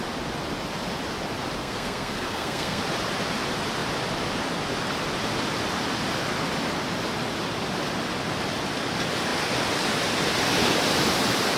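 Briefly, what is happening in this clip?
Small ocean waves washing in over rocks and sand at the water's edge.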